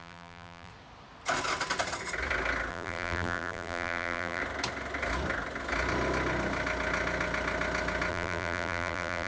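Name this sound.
forklift engine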